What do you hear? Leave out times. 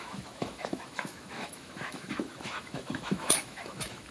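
A puppy and a border collie play-fighting, making irregular short snuffling, mouthing and scuffling noises with light panting.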